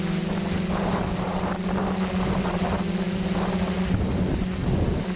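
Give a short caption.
Multirotor drone's motors and propellers humming steadily while it hovers and slowly turns, with wind noise on the microphone.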